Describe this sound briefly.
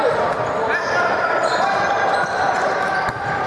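A basketball being dribbled and bouncing on a hardwood gym floor during a game, in the echo of a large hall.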